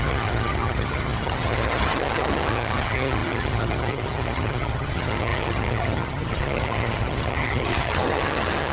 杉福漁港, Liuqiu Township - Small beach
Birds singing, Small beach, The sound of waves and tides
Zoom H2n MS +XY
Pingtung County, Taiwan